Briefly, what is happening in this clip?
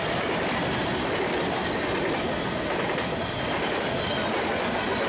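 Covered hopper cars of a freight grain train rolling past at close range: steel wheels running on the rails, a loud, steady rumble and clatter that does not let up.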